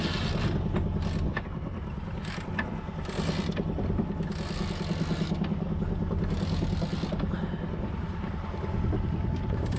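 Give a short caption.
A boat engine running steadily, with short irregular clicks from a sheet winch being cranked with its handle to trim the sail.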